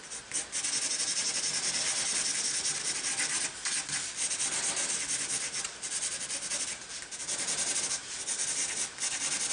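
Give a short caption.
Pencil scribbling and shading on sketchbook paper, a dry scratchy rubbing.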